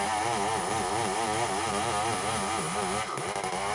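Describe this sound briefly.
Two-stroke chainsaw running at cutting speed as it rips a log lengthwise into boards, the engine pitch wavering up and down as the chain works through the wood.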